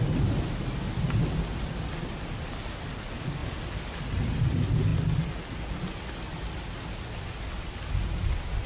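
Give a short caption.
Steady rain falling, an even hiss.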